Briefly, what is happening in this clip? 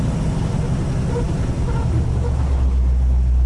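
1967 Chevy II Nova panel wagon's engine heard from inside the cabin, running with a deep, low rumble.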